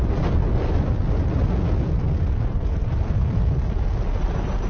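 Falcon 9 rocket's first stage, nine Merlin engines, running at full thrust during ascent: a steady, crackling low rumble.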